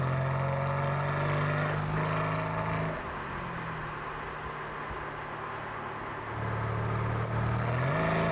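Mercedes-AMG C63 S twin-turbo 4.0-litre V8 with an Akrapovic exhaust pulling under throttle, its pitch held high for a few seconds. It then eases off, quieter for about three seconds, before the throttle opens again and it pulls once more near the end.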